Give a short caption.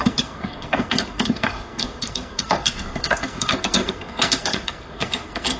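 Metal parts of a Peugeot BE4 gearbox clinking and knocking as a shift fork and the gear shafts are worked into the casing by hand: irregular small clicks and taps.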